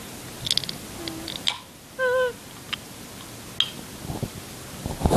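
Two sharp clicks about two seconds apart from a finger working the pull tab of an opened aluminium soda can. Between them comes a short wavering tone, and another brief tone sounds near the end.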